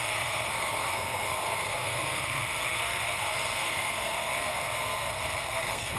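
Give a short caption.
Loud rushing wind over the camera microphone in skydiving freefall.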